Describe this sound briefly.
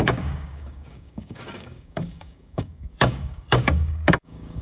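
Hammer driving nails into wooden wall framing: runs of sharp strikes.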